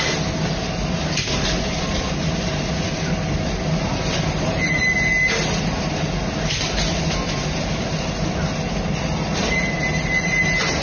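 Flatbread oven's wire-mesh conveyor belt and chain drive running with a steady mechanical hum. A high, whistle-like tone lasting under a second sounds three times, about five seconds apart.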